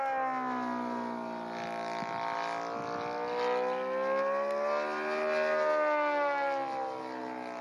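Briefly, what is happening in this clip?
Saito FG-90R3 three-cylinder four-stroke radial petrol engine running in flight on a large scale model La-7 warbird. Its pitch slides down and back up several times as the plane flies its passes.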